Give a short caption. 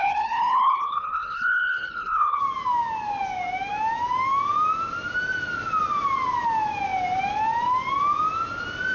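Emergency vehicle siren on a slow wail.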